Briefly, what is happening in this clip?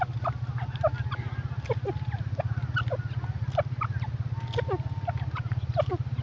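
Birds chirping: many short, quick calls at varied pitches, often overlapping, over a steady low hum.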